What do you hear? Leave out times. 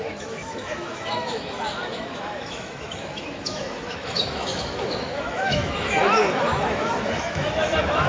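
Basketball bouncing on a hardwood gym floor amid crowd chatter and shouts in a large gym.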